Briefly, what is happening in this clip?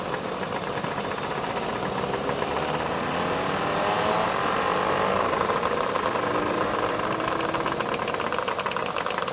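Scooter engines on a group ride: a steady engine hum from the scooter being ridden, with other scooters' engines rising and falling in pitch as they speed up and slow down.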